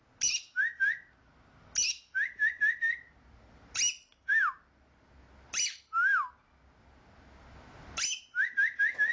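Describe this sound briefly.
Peach-faced lovebird calling over and over, loud.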